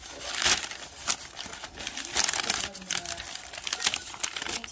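Brown paper takeout bag crinkling and rustling as hands open it and rummage inside, in irregular crackling bursts.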